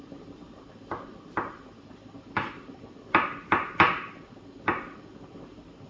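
Kitchen knife slicing button mushrooms on a wooden cutting board: about seven uneven knocks of the blade on the board, the loudest three coming close together around the middle.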